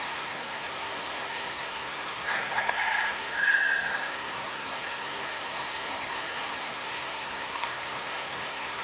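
A rooster crowing once, a call of about two seconds that opens in short broken notes and ends on a longer held note, over a steady background hiss.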